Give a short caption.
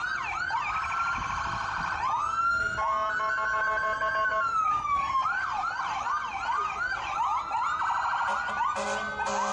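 Several emergency-vehicle sirens sounding together, overlapping slow wails and fast yelps.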